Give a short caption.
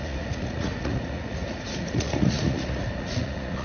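Shih Tzu puppy and kitten wrestling on a hardwood floor: scattered light clicks and taps of claws and paws on the wood.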